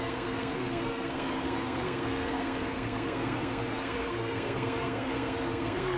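A motor vehicle engine running steadily amid loud, dense noise.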